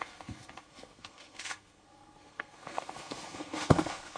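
Hands handling paper and small objects on a tabletop: scattered light clicks and rustles, with one sharp knock about three and a half seconds in.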